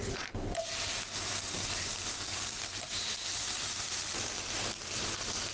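New York strip steaks searing in a cast-iron skillet heated to about 400 degrees, making a dense, steady sizzling hiss that starts about a second in. A few short clicks come just before it begins.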